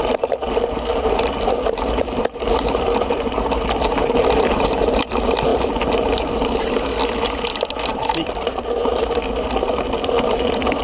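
Mountain bike rolling over a gravel road, picked up by a camera riding on the bike or rider: a steady rattling rumble of tyres and frame with many sharp knocks. It cuts off abruptly near the end.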